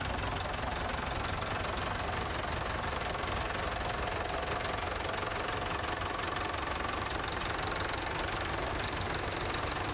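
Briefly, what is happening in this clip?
Several vintage tractors, including a blue Fordson and a white David Brown, driving slowly past in a line, their engines running steadily at low revs.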